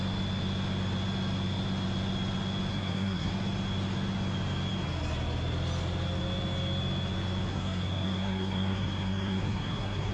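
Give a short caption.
Tractor diesel engine running steadily under load while pulling a harrow, with a constant low drone and a high whine.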